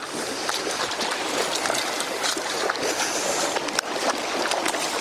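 Fast, shallow river water rushing steadily over a riffle, an even hiss of broken water.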